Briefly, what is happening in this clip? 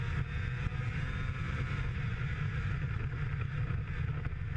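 Arctic Cat snowmobile engine running under throttle.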